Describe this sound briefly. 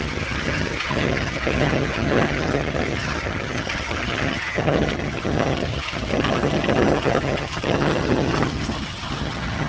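Mountain bike riding a dirt trail.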